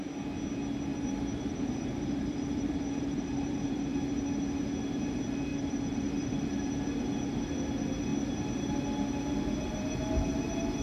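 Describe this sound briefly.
Alstom Coradia Meridian (ETR 526) electric multiple unit pulling in along the platform.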